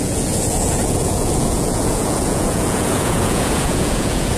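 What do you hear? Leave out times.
Rough surf breaking and washing up a sandy beach, a steady rush of churning water with wind buffeting the microphone.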